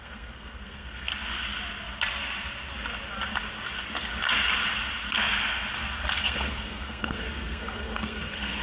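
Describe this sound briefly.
Ice hockey play: skates scraping on the ice, and about five sharp cracks of sticks and puck as play comes to the net.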